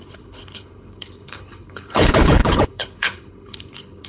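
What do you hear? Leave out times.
Small clicks and clatter of a plastic toy train's shell, chassis and battery parts being handled and taken apart.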